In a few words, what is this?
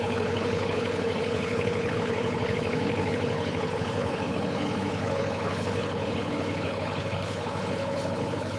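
boat engine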